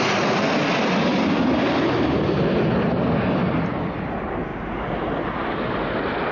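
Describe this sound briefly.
A formation of Alpha Jets, each powered by twin Larzac turbofans, flies past at speed with a loud, whizzing jet rush.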